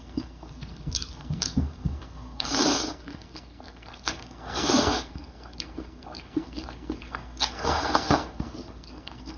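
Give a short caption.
Close-miked eating of spicy mixed noodles and sliced pork trotters: wet chewing and small clicks of metal chopsticks against the bowl.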